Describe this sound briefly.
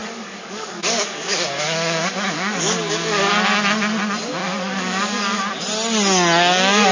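Several 85cc two-stroke motocross bikes racing past, their high buzzing engines revving up and down as the riders work the throttle and shift.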